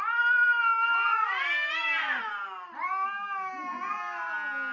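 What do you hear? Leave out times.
Two domestic cats caterwauling at each other in a standoff: long, wavering yowls that rise and fall in pitch.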